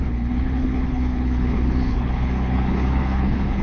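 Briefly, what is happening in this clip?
BMW R1250 GS boxer-twin engine cruising steadily at about 35 mph, heard from the rider's seat, with a steady engine hum under heavy wind and road rumble on the microphone.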